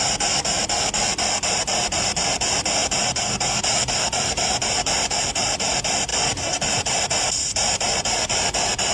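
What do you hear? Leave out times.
Spirit box radio scanner sweeping through stations.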